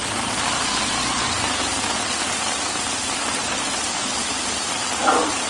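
Heavy rain pouring down as an even hiss, with motor-vehicle engines running underneath. A brief louder sound comes about five seconds in, and near the end the rain noise cuts off suddenly to something much quieter.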